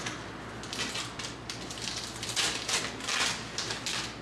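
2013 Topps Gypsy Queen baseball cards being handled and shuffled in the hands: a run of short, irregular, dry flicks and rustles of card stock, the loudest a little past halfway.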